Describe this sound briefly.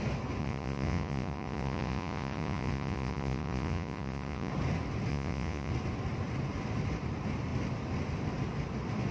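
Steady road noise inside a car's cabin while cruising on an expressway: low tyre rumble on the pavement with wind and engine hum, holding an even level throughout.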